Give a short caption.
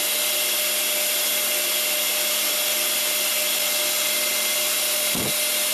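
CNC lathe turning a metal bar: a steady machine whir with a hiss of cutting.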